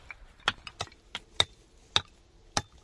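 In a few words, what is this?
chopping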